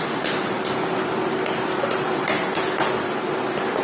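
Sharp, irregular clicks and taps, about nine in four seconds, as a ball of soft dough is pressed and worked by hand on a stone countertop, over a faint steady hum.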